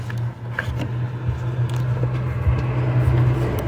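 A few faint clicks and light rustling as a hand works the rubber boot back on the alternator's output terminal, over a steady low hum.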